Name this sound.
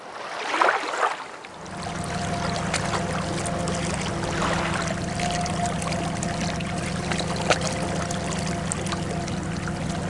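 outboard motor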